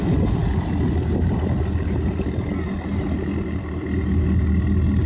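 Tow boat engine idling offscreen, a steady low hum.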